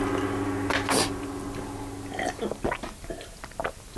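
A drinking glass lifted from the table and sipped from, with quiet mouth sounds; two short sharp sounds about a second in.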